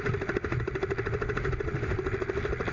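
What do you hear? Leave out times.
Helicopter hovering close overhead.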